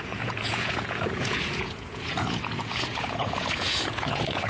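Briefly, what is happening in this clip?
A pack of dogs playing and scuffling together, with dog vocal noises and irregular bumps and scrapes.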